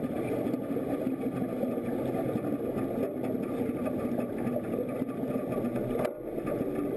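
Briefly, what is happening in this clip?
Steady muffled underwater rumbling and bubbling from a diver at work in a water-filled tank during wet welding, heard through a camera's waterproof housing.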